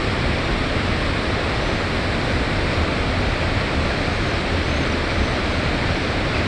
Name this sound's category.
Sound effects > Natural elements and explosions